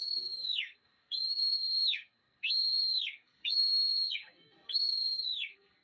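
Loud, shrill whistling by a pigeon flyer calling to his flock in the air: six high notes, about a second and a quarter apart, each rising quickly to a held high pitch and dropping off at the end.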